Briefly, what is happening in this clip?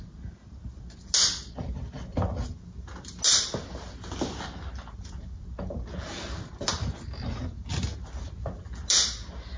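Cutters snipping off plastic zip-tie tails: four sharp snips at uneven intervals, the last after a long pause, with faint rustling of the mesh in between.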